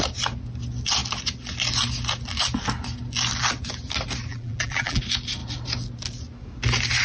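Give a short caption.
Paper and cardstock being handled and pressed down on a cutting mat: faint rustling, light taps and short scrapes.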